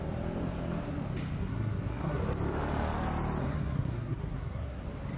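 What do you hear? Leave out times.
Vehicle road noise.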